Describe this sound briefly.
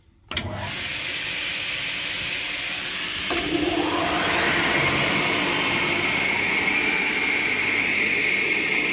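Graule AS450 facade saw started from its control panel.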